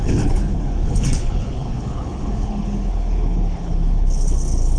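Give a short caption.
City bus heard from inside while driving: a steady low rumble of engine and road noise, with frequent short knocks and rattles.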